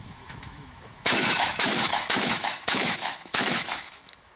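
Shotgun fired five times in quick succession, about half a second to two-thirds of a second apart, starting about a second in.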